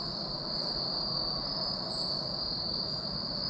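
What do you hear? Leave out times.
Steady insect chorus, a continuous high-pitched trill typical of crickets, over a faint low rumble, with a few faint short high chirps.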